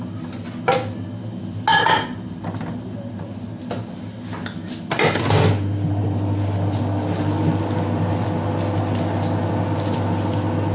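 Knocks and clatters of a dish being put into a microwave oven, the loudest a little over one and a half seconds in and again about five and a half seconds in; then the microwave starts running with a steady low hum, melting butter.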